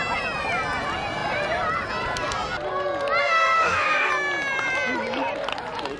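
Children's long, high-pitched shouts, each slowly falling in pitch, over crowd chatter, with a few sharp crackles from a large wood bonfire.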